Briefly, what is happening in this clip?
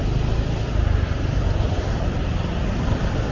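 Street traffic: vehicle engines and tyres making a steady low rumble, with no single vehicle standing out.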